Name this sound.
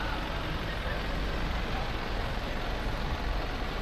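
road traffic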